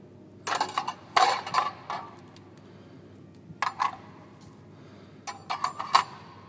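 Steel spring-clip barbell collars clinking and clattering as they are set down, one on another, on a plastic kitchen scale. The sound comes in several short bursts of metallic clicks with pauses between.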